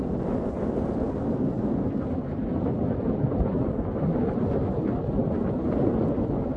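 Wind buffeting the microphone: a steady, loud low rumble that rises and falls a little.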